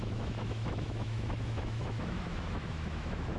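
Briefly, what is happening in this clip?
Mercury outboard motor running a boat at speed, with water rushing past the hull and wind on the microphone.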